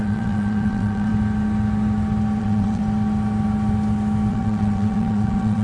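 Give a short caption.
Sikorsky S-76 helicopter in flight, heard from inside the cockpit: a steady loud drone from the rotor and twin turboshaft engines.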